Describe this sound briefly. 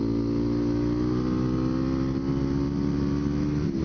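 Kawasaki KLX250SF single-cylinder engine through a Muzzy aftermarket exhaust, pulling hard under throttle.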